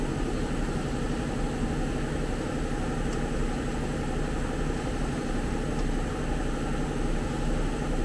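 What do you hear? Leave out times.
Heavy truck engine idling steadily.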